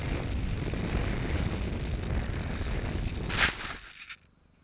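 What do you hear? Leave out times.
Airflow rushing over the microphone of a Graupner Discus model glider's onboard camera as it glides in low to land.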